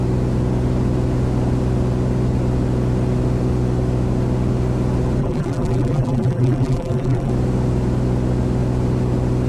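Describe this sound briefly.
Beechcraft G36 Bonanza's six-cylinder engine and propeller running at a steady drone in flight, heard inside the cabin, with no change in pitch or level.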